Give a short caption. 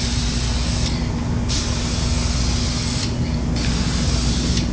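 Aerosol can of oil-based spray stain hissing as it is sprayed in long passes. The spray breaks off briefly many times between strokes. A steady low hum runs underneath.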